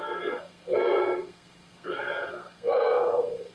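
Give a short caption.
A man breathing hard to recover from strenuous exercise.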